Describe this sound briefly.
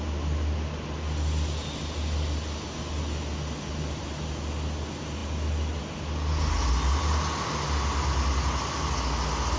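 Coupled X 72500 (XTER) diesel railcars running.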